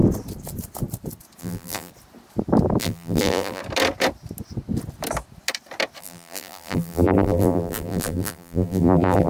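Sharp clicks, taps and light metallic rattles of gear being handled in a pickup truck bed close to the microphone, coming in irregular clusters with a few louder clatters.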